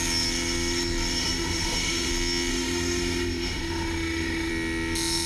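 Small tape drive motor, run from a trigger circuit, spinning steadily with a continuous electric hum of two level tones and a faint high whine. It is running under the load of charging a battery.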